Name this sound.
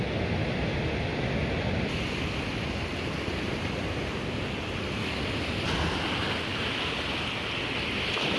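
ocean surf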